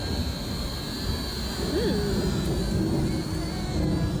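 CloudRider quadcopter drone's motors and propellers running with a steady high whine, over a low rumble of wind on the microphone.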